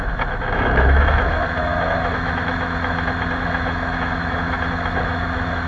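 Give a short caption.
Lil Buzzard ultralight airplane's engine idling on the ground.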